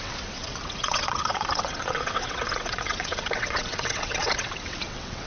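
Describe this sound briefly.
Drink poured from a stainless steel Esbit vacuum flask into a small cup.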